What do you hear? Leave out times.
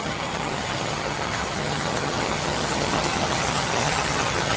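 Several vintage tinplate model electric trains running on metal track: a steady rattle and hum of wheels and motors. It swells.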